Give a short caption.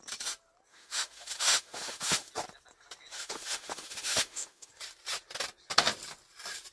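Snow crunching: footsteps through deep snow.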